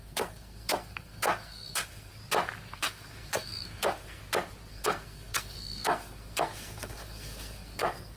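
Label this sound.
chopping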